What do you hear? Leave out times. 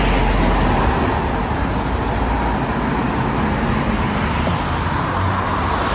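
Street traffic.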